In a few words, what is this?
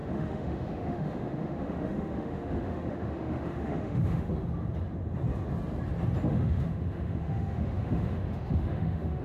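subway train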